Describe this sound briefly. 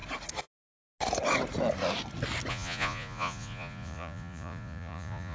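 Dogs vocalizing close by.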